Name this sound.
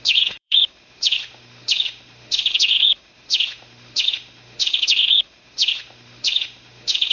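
bird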